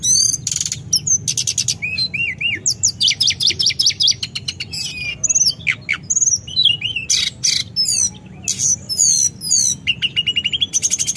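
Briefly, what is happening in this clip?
Hill blue flycatcher (tledekan gunung) singing continuously: a long, varied run of high whistled sweeps and fast trills with hardly a pause.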